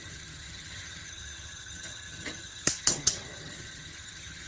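Gas hob's spark igniter clicking: a faint pair of ticks, then a quick run of three sharp clicks about five a second, just under three seconds in, over a steady faint hiss.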